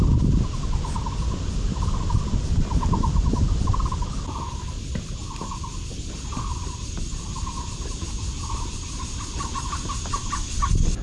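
Insects buzzing in a steady high tone, with a short, rattling trill call near 1 kHz repeating about once a second, over a low wind rumble that is strongest at the start. The high buzz stops abruptly near the end.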